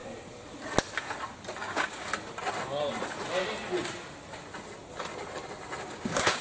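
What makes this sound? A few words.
table hockey game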